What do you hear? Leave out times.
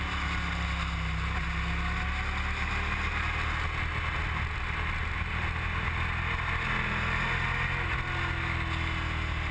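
Motorcycle engine heard from onboard over a steady rush of wind.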